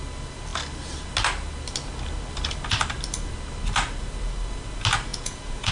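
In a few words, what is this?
computer keyboard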